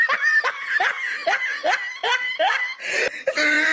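A person laughing hard: a run of short high-pitched laughs, about three a second, breaking into a longer held laugh near the end.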